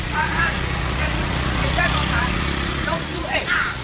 南興巷28弄, Nantun Dist., Taichung City - vendors peddling
walking in the Traditional Markets, traffic sound, vendors peddling, Binaural recordings, Sony PCM D100+ Soundman OKM II
Taichung City, Taiwan, 24 September 2017